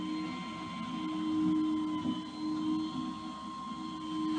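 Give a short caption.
Rear-loading garbage truck's hydraulic packer running with a steady whine.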